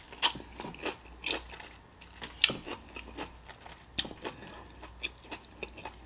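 Close-miked chewing of a pickled pepperoncini: faint, scattered wet mouth clicks and small crunches, the sharpest about half a second, two and a half and four seconds in.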